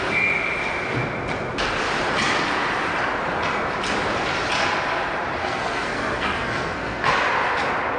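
Ice hockey play heard from rinkside: skates scraping the ice and sticks clattering, with several sharp knocks of puck and stick impacts.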